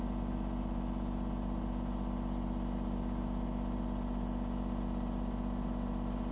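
Engine of an earthmoving machine running at a steady speed, a constant hum that holds one pitch throughout.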